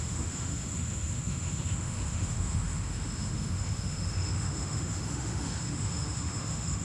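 Insects trilling in fast, even pulses, one high-pitched, joined about three and a half seconds in by a second, slightly lower trill, over a steady low background rumble.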